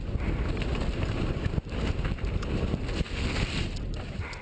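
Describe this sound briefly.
Wind buffeting a helmet-mounted camera's microphone on a fast downhill mountain-bike run, under the noise of tyres through wet mud and puddles and the bike clattering over rocks and roots.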